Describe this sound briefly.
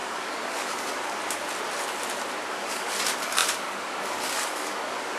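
Plastic cling film rustling and crinkling as it is stretched over a bowl and pressed around the rim.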